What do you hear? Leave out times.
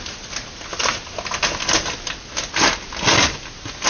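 Paper packaging crinkling and rustling in irregular bursts as a parcel is unwrapped by hand, with a few louder crackles.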